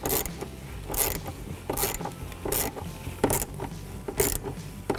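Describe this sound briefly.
Hand ratchet with a 10 mm socket and extension loosening a nut on the door check stud.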